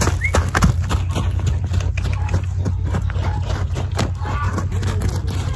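Hoofbeats of a horse circling on a lunge line over dry, packed dirt: a run of irregular dull thuds, over a steady low hum.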